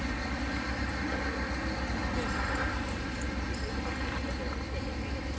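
Steady low rumble of traffic on a busy road alongside the bike path, mixed with outdoor air noise.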